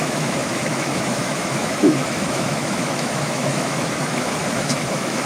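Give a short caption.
Shallow rocky stream running over stones: a steady rush of water.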